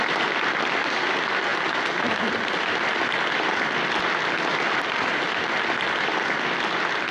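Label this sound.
applause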